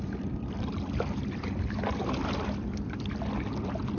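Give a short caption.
Water sloshing and dripping as a fishing net is hauled in by hand over the side of a small craft, with scattered knocks and rustles of net and fish being handled. A steady low hum runs underneath.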